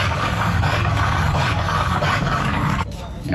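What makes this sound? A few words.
dog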